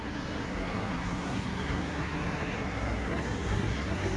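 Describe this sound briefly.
Road traffic passing close by, with engine and tyre noise.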